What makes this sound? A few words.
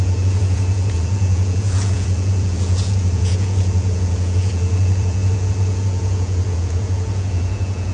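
engine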